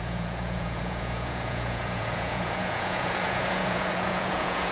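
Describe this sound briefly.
KiYa 95 series diesel track-inspection train running slowly past close by: a steady diesel engine hum with wheel and rail noise that swells as the cars go by.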